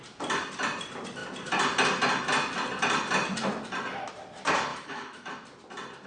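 Rusted exhaust muffler of a Honda CX500 being wiggled and twisted by hand against its mounting bracket: fast, uneven metallic rattling and clanking, loudest about two seconds in and again near five seconds. The muffler is rusted into the exhaust joint and will not come loose.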